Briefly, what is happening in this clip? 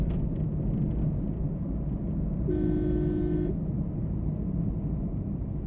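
Steady low rumble of a car driving on the road.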